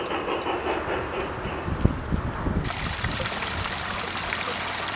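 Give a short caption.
Garden-scale model train running on its outdoor track, a low rumble with irregular knocks.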